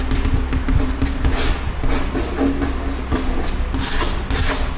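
Chalk writing on a blackboard: a series of short scratchy strokes, the strongest two coming near the end.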